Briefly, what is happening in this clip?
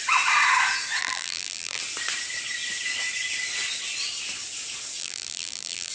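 A junglefowl call.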